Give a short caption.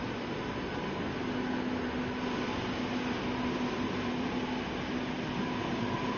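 Madrid Metro Line 5 train standing at a platform, running steadily with a few held tones.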